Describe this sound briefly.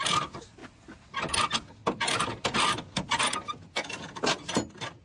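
Ratchet chain binder being cranked to tighten a tie-down chain.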